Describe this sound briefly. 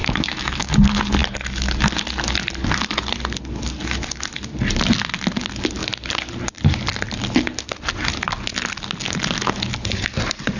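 Water-soaked reformed gym chalk being crushed: dense, continuous crackling and crunching.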